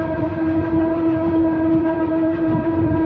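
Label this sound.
steam whistle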